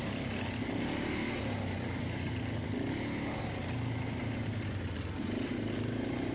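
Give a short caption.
Arctic Cat 400 ATV's single-cylinder four-stroke engine running.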